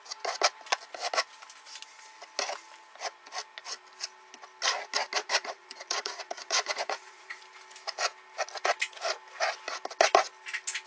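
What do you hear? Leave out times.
Notched trowel scraping and combing thinset mortar across a wall, in many quick, irregular strokes.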